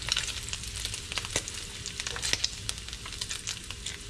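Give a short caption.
Bacon frying in hot grease in a cast iron skillet: a steady sizzle broken by sharp crackling pops.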